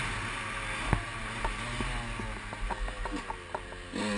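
Motocross bike's engine revving, then shut off for a corner: for about four seconds it runs low and quiet off the throttle, with scattered sharp clicks and rattles from the bike. Near the end it is back on the throttle and revving hard again.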